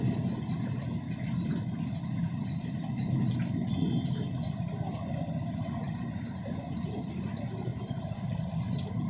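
Heavy monsoon rain pouring onto a street, a steady deep rush, with cars passing on the wet road behind it.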